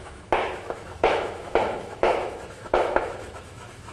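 Chalk writing on a blackboard: a series of sharp taps as the chalk strikes the board, each trailing off into a short scratchy stroke, about five strokes in the first three seconds and quieter near the end.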